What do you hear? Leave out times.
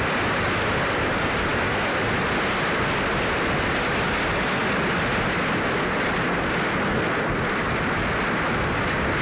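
Steady rush of wind on the microphone of a phone carried in a moving vehicle on a road.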